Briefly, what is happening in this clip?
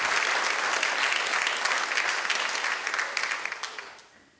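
Audience applauding.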